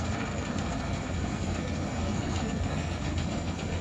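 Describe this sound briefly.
Yanmar combine harvester running steadily while cutting rice: a loud, even engine drone with a strong low hum, mixed with the clatter of its header and threshing machinery.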